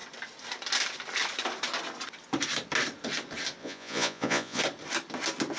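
Foil-faced duct board and foil tape being handled and pressed into place inside a metal air handler cabinet: irregular crinkling clicks and taps, coming faster in the second half, with one sharper knock about three seconds in.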